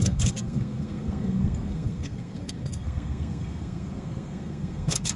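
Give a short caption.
Steady low road and engine rumble inside the cabin of a moving car.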